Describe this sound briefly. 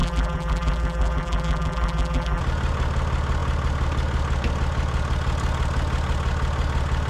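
Tractor engine idling steadily, with an even low throb.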